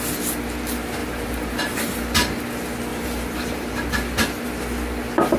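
A wooden fork knocking against a ceramic bowl: a few short, sharp clinks, the loudest about five seconds in, over a steady low hum.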